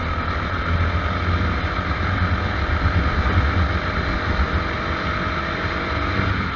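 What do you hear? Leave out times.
Racing go-kart engine running hard on track, its pitch climbing steadily along the straights and falling away for the corners. It is heard close up from a camera mounted on the kart, under a heavy low rumble, with a few sharp knocks.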